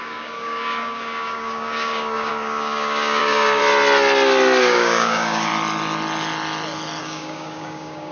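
Saito FG-90R3 three-cylinder four-stroke radial engine and propeller of a giant-scale Hangar 9 Ki-43 Oscar model making a flying pass. The engine note grows louder, drops in pitch as the plane goes by about four and a half seconds in, then fades away.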